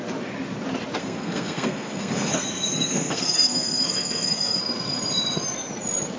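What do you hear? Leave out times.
A pair of Maryland and Pennsylvania Railroad diesel locomotives running past close by, a steady mix of engine and wheel-on-rail noise.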